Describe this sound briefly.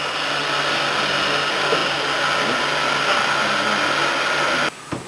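A steady mechanical hum and hiss, the running noise of the labelling machine and its surroundings.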